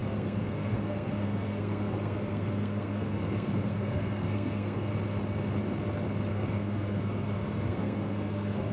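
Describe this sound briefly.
New Holland 3630 Super Plus tractor's three-cylinder diesel engine running steadily as the tractor drives along a road, held at a fixed hand-throttle setting, heard from the driver's seat.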